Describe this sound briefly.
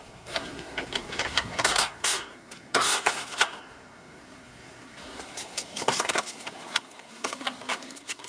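Quick runs of small metallic clicks and light knocks from hand tools and engine parts being handled while the throttle linkage is refitted to the carburetor. The clicks come in clusters.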